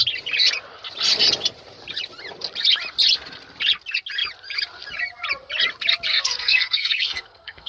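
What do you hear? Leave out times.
Budgerigars chattering.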